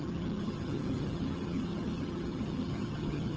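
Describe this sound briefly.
2001 York 2-ton air conditioner running steadily: a constant hum from the unit under the even rush of its fan.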